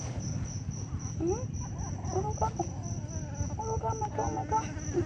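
Insect chirping steadily: a high, evenly pulsed trill at about four to five chirps a second, typical of a cricket. A few short pitched calls sound over it from about a second in.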